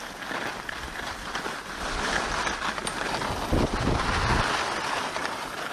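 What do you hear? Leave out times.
Skis hissing and scraping over packed piste snow during a downhill run, with wind rushing over the microphone.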